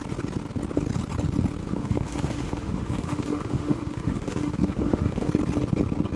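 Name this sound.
outboard engine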